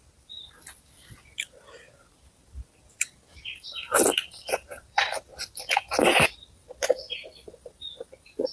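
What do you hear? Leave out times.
Close-miked eating sounds from a man eating masala-fried boiled eggs and rice by hand.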